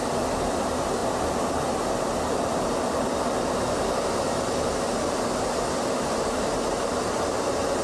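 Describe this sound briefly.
Steady, even rushing noise of jet flight, with no rise or fall in pitch.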